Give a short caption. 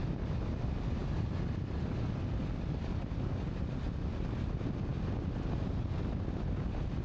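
Motorcycle ridden at steady road speed, heard from the rider's camera: a loud, steady, low rush of wind on the microphone, with engine and road noise mixed in underneath.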